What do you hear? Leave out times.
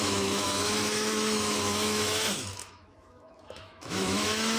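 Electric stick blender running in a pot of thick lentil-and-chicken haleem, puréeing it, its motor pitch wavering as the load changes.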